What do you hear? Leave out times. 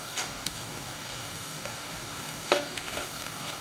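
Cornflour-and-egg battered mushrooms deep-frying in hot oil, a steady sizzle, with a few sharp clicks and scrapes of a metal slotted spoon against the pan as pieces are lifted out.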